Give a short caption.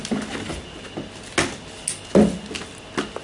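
A cat moving about in a cardboard box.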